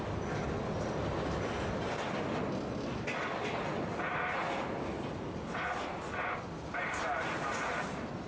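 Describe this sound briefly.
Freight train of covered hopper and tank cars rolling past at a grade crossing, a steady rumble of wheels on rail with clickety-clack over the joints.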